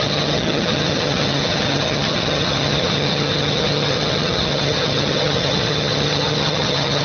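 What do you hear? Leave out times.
Electric waste incinerator running while it heats up.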